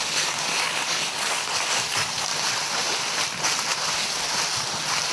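Footsteps rustling and crunching through dry fallen leaves, a continuous dense rustle with many small crackles.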